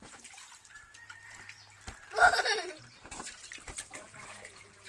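Water splashing and lapping in an inflatable backyard pool as a beach ball is batted about. About two seconds in, a short, loud splash comes with a brief cry from a voice.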